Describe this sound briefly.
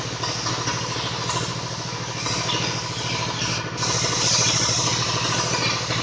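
Steady motor hum running throughout.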